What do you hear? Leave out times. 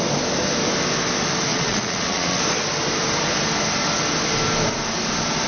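Steady, loud machinery noise from an aluminium wheel forging hydraulic press line: an even hiss with a low hum that comes and goes.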